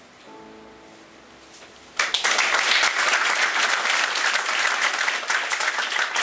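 A last chord on a classical guitar rings and fades. About two seconds in, an audience starts applauding loudly, and the applause carries on.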